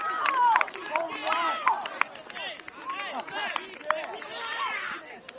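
Several people shouting and cheering excitedly at once after a goal, in overlapping short calls with a few sharp claps, loudest at the start and dying down.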